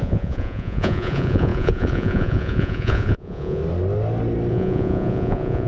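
Small outboard motor on an inflatable dinghy running under way, its pitch rising as it is throttled up about halfway through, then holding steady. The sound breaks off sharply twice.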